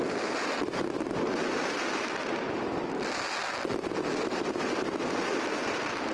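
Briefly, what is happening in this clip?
A fireworks cake (multi-shot battery) firing a rapid, continuous barrage of shots and bursts, dense popping without pause.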